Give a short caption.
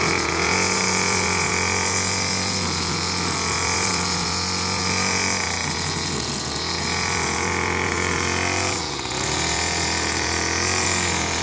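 Gas string trimmer's small engine running steadily at high speed, its pitch dipping briefly several times as it cuts roadside grass.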